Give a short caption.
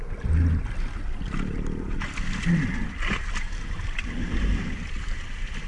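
Sea water sloshing and splashing at the surface beside a boat's stern, with muffled gurgling as the camera's microphone dips in and out of the water.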